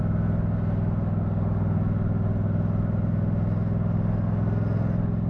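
Yamaha MT-07's parallel-twin engine running at a steady, unchanging speed under way on the motorcycle, with a haze of wind and road noise.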